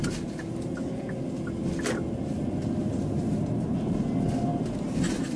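Car driving at town speed, heard from inside the cabin: steady engine and tyre rumble, growing slightly louder, with a sharp click a little over one and a half seconds in.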